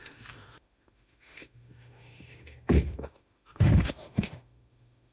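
Eating and handling noises as a hand digs lemon pie out of a foil tin: soft rustling at first, then two loud dull bumps about two and a half and three and a half seconds in.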